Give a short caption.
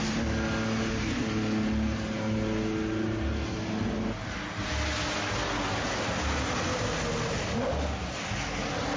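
Engine of a classic open-top sports racing car running at speed on a wet track.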